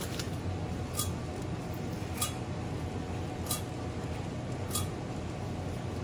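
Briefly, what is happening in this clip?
Kitchen knife slicing through bitter melon and striking a plastic cutting board, a sharp click with each cut.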